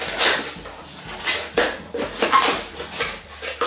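Cosmetic products and their packaging being handled and unpacked from an opened box: a quick, irregular string of rustles and light knocks.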